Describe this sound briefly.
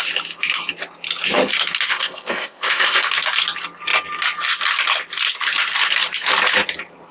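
Craft knife cutting along the edge of a stiff plastic blister pack, with irregular scraping, crackling and clicking of the plastic.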